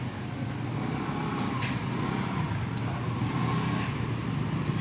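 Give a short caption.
Steady hum of street traffic, motor vehicle engines running.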